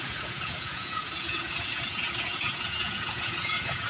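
Concrete mixer trucks' diesel engines running at a distance: a low, steady rumble.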